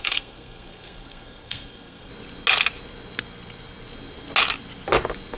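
LEGO plastic bricks being pulled apart and handled, giving sharp, irregularly spaced clicks and snaps, about six in all, with a few small ticks near the end.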